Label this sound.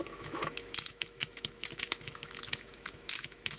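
pouring gravel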